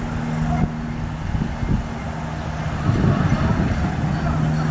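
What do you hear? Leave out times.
Distant voices of players calling out across a field, over a steady low hum of road traffic with an engine droning.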